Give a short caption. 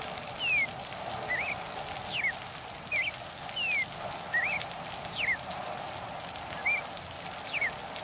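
Steady rain with a cardinal calling over it.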